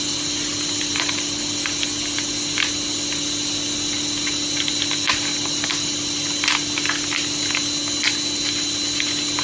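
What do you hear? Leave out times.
Small knife cutting and tearing open a plastic sausage package by hand.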